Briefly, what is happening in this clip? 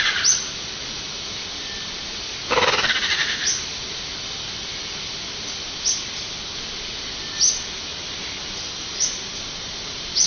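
Nature ambience.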